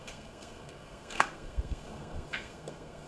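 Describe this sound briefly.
A few faint, irregular clicks and taps of small hand tools being handled at a microsoldering bench.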